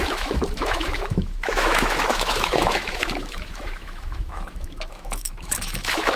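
Repeated splashing and sloshing of water as a hooked fish thrashes at the surface and is scooped into a landing net beside a boat.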